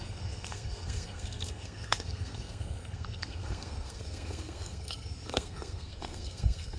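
A cat crunching dry kibble from a bowl: a few scattered sharp crunches over a low steady rumble.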